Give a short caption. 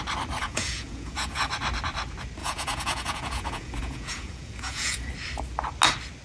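Graphite pencil shading on a small paper tile: faint, scratchy strokes in short quick runs.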